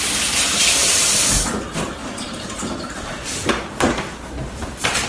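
Kitchen tap running with water splashing over fingers being rinsed, shut off about one and a half seconds in. A few light knocks follow.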